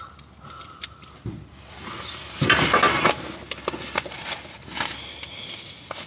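Small metallic clicks and taps of a bolt being handled and fed by hand into the driveshaft's inner CV joint flange, with a short cluster of louder clicks about two and a half seconds in.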